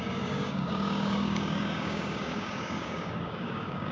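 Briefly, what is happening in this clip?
Road traffic passing a stopped motorcycle at a city intersection: the engines of cars, motorcycles and a jeepney swell and fade as they cross close by, growing louder after a quiet start.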